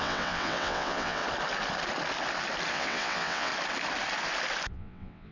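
Fountain jets splashing into a basin: a steady rush of falling water that cuts off suddenly about five seconds in.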